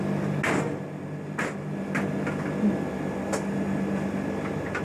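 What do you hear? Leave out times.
Steady hum of a standing passenger train, its machinery running while the coaches wait, with a few sharp knocks.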